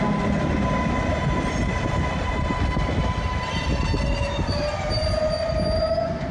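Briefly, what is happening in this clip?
R188 subway trains on the elevated 7 line.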